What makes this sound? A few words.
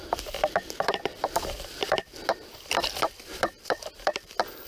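bicycle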